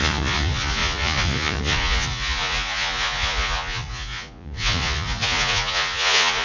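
Heavy wind-driven rain and gusting wind battering a moving vehicle: a dense rushing noise with a low rumble, easing briefly a little past halfway.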